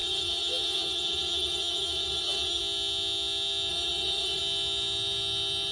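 Car horn held down in one long continuous honk, set off by a husky pressing its paw on the steering wheel.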